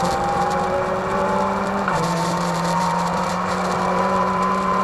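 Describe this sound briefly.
Race car engine heard from inside the stripped, caged cabin, accelerating through the gears.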